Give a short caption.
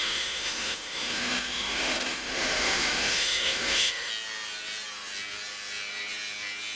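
Angle grinder with a sanding disc running flat over the faces of pallet-wood boards, grinding and rubbing the wood.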